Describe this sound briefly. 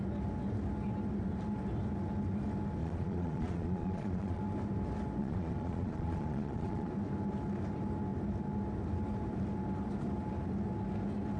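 Cabin noise of a Boeing 787-9 on its takeoff run: the Rolls-Royce Trent 1000 engines at takeoff power give a loud, steady drone with a constant hum, over the rumble of the wheels on the runway.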